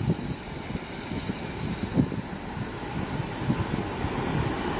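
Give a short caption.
Freight train of covered wagons rolling past, wheels rumbling on the rails.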